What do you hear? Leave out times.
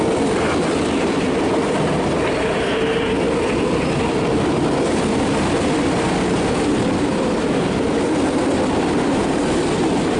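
Autorack freight cars rolling past at close range.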